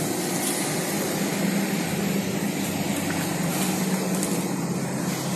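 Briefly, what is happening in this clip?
An engine running steadily, a low even hum over a hiss.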